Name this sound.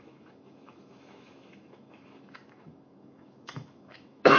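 cough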